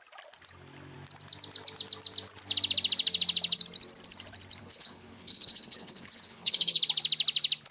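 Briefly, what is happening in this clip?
Songbird training recording of rough, fast 'tembakan' phrases: loud bursts of rapid repeated high notes and rolling trills, broken by short pauses. A low hum runs under part of each sequence.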